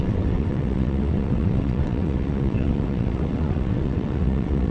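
Steady low rumble inside an Airbus A320's cabin from its engines and the rushing air, with the jet low on final approach.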